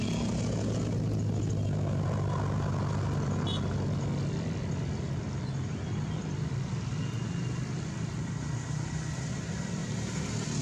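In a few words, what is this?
truck engine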